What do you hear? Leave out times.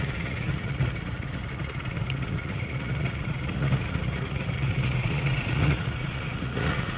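Snowmobile engine running steadily as the sled rides through deep snow, with some clatter over the engine note.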